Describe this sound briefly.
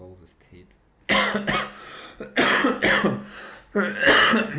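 A man coughing.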